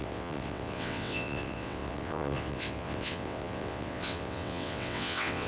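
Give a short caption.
Watermelon being eaten: wet bites, crunches and slurps of juicy flesh, coming as scattered clicks and short smacks.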